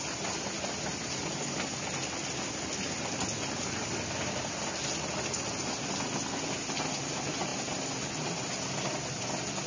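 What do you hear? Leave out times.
Heavy rain pouring down in a steady, unbroken hiss.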